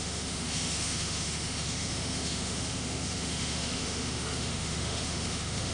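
Minced garlic frying in hot oil in a nonstick wok: a steady crackling sizzle that gets a little louder about half a second in, over a steady low hum.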